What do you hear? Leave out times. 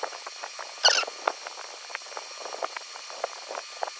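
Close, faint wet clicks and smacks of lips and a lipstick applicator wand while lipstick is put on.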